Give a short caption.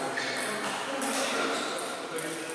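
Table tennis balls being struck by rackets and bouncing on the tables during rallies: short, sharp ringing pings, sometimes in quick back-and-forth runs, with pauses between points.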